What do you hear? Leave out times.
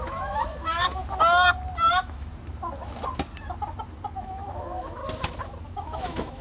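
Flock of hens clucking and calling over one another.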